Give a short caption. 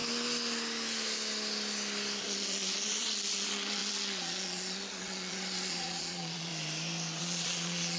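Hot Farm pulling tractor's turbocharged diesel engine running hard under load down the pull track, its pitch wavering.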